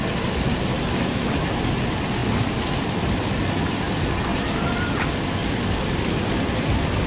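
Rows of small ground-level fountain jets spraying up through floor grates and splashing back onto wet stone paving, a steady hiss of falling water.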